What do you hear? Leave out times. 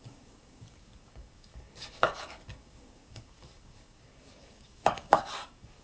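Small kitchen knife cutting through tomatoes onto a wooden cutting board.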